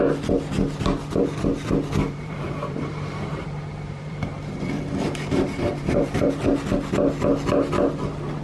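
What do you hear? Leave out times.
Sabatier kitchen knife sawing through crumbly shortbread on a wooden cutting board.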